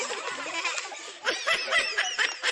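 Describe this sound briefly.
A group of children laughing and calling out together, many high voices overlapping.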